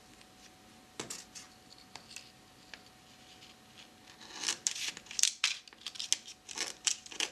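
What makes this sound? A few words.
scissors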